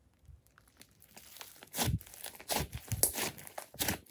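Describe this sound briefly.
Hands kneading and pressing a large mass of clay slime, its trapped air pockets crackling and popping in bursts of sharp clicks, with short quiet pauses between the squeezes.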